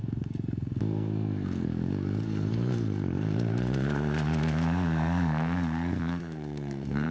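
Small single-cylinder pit bike engine being ridden. It runs at a low, even note for about a second, then revs up and down repeatedly as the rider works the throttle. It eases off briefly near the end, then gives one short rev.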